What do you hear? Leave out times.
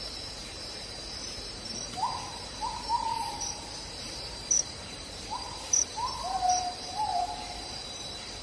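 A bird calls in clusters of short notes, each sliding down in pitch, in several bursts of two to four notes. A steady high-pitched insect chorus runs under it.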